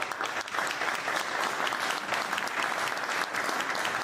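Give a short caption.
A small audience applauding, many hands clapping together.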